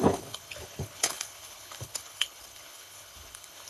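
Syrniki frying in shallow oil in a pan: scattered sharp pops and crackles of spitting oil over a quiet sizzle, after a short, louder noise right at the start.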